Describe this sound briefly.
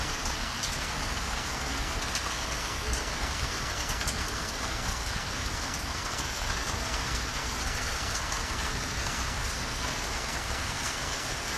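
Heavy rain falling steadily in a thunderstorm.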